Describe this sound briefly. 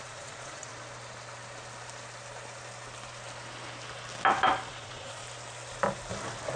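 Shrimp frying in a stainless steel skillet with a faint, steady sizzle.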